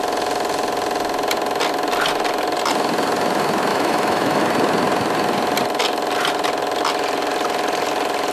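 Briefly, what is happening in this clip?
Steady mechanical hum holding several fixed tones.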